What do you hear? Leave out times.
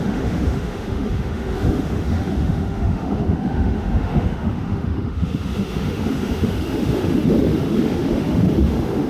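Ocean surf washing onto a sandy beach, a steady rushing noise, mixed with wind buffeting the microphone as a low rumble.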